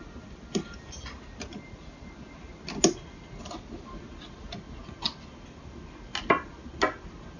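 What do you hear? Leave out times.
Irregular light clicks and knocks of a screwdriver and fittings against the wooden panels of a monitor riser being assembled by hand.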